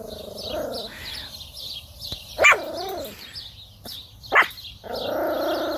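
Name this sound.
puppy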